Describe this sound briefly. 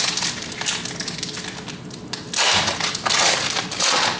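Foil trading-card pack wrapper crinkling as it is torn open by hand.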